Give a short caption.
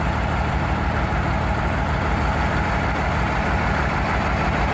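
Large truck's engine idling steadily, with an even, low throb.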